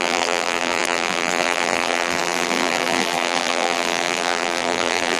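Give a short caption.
Calm sea lapping and washing over a rocky shoreline of layered red stone. A steady wash of small waves with slight swells.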